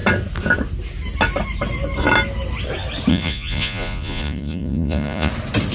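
Light metallic clinks and knocks of iron blacksmithing tools and tongs being handled at a ground forge, scattered irregularly over a low steady rumble; the sound cuts in suddenly just after the start.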